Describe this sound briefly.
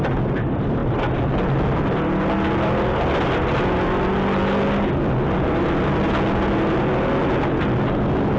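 Subaru Impreza rally car's flat-four engine running hard and loud at stage pace, its revs climbing and dropping back again and again through gear changes.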